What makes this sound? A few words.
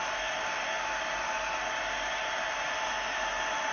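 hair dryer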